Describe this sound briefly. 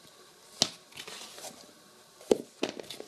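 A hand handling a white ballet flat on a wooden table.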